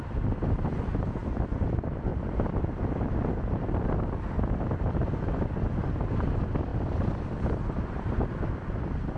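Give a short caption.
Wind buffeting the microphone at a moving car's open side window, over the rumble of the car and city traffic.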